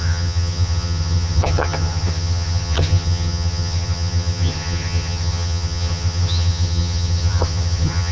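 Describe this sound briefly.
Flat stones clacking against each other a few times as they are set down in a ring on grass.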